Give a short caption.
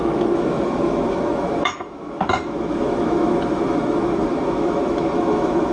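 Steady whirring drone of a workshop space heater running, with a few sharp clinks of hand tools on metal.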